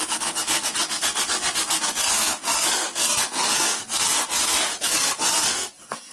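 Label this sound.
sanding block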